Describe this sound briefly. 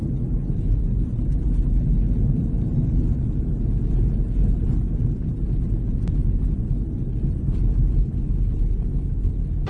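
Steady low rumble of a car driving along a road: engine and tyre noise, with no change in pace.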